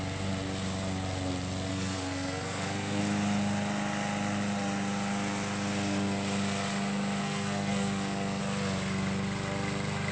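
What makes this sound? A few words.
lawn mower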